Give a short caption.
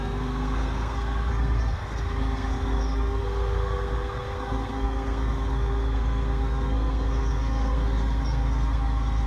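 Class 6400 diesel-electric locomotive engine running as the loco moves slowly past, a low rumble with steady droning tones.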